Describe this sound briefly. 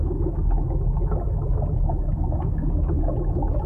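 Muffled underwater ambience: a steady low rumble of water with irregular gurgling.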